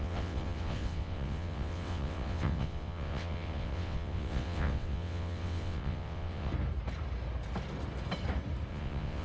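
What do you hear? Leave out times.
Loaded cement hopper wagons of a freight train rolling past, their wheels clicking and knocking irregularly over the rail joints.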